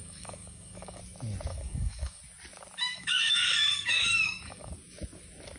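A rooster crowing once, about three seconds in, a high call lasting about a second and a half. Shortly before it comes a brief low falling sound.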